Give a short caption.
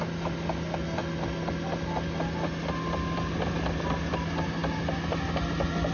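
Caterpillar AP655F tracked asphalt paver running steadily as it crawls along: a constant diesel hum with a fast, even run of light clicks from its crawler tracks.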